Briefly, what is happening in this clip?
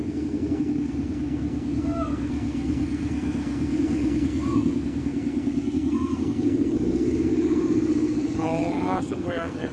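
Tri-axle coach bus's diesel engine fitted with a racing exhaust, running with a deep, steady rumble as the bus manoeuvres slowly.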